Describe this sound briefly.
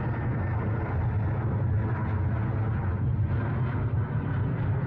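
Jetstar Airbus A320 airliner's jet engines at climb power as it passes overhead just after takeoff.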